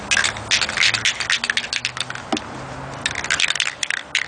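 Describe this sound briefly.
Aerosol can of Krylon Fusion spray paint hissing onto a paper plate, first in two longer bursts.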